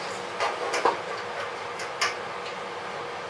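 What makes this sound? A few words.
metal tapping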